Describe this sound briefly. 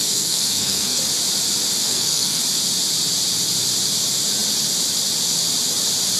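Cicadas buzzing in summer.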